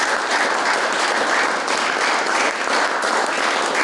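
Audience applauding: many hands clapping at once in a dense, steady clatter.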